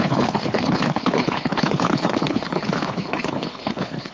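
Hoofbeats of several horses moving fast over dry ground, a dense, irregular clatter that grows fainter near the end as they ride away.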